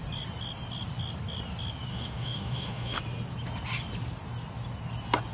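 Insects, crickets among them, calling in the evening grass: a steady high buzz with a regular chirping at about three pulses a second that stops about halfway through. A few short clicks and rustles come in over it.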